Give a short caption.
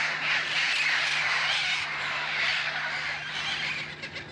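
A large flock of parrots calling all at once, a dense din of overlapping squawks.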